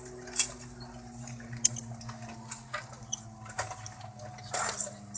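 Airbus A320 cabin noise at the gate: a steady low hum with faint steady tones, one sinking slowly in pitch, and a few short sharp clicks and knocks.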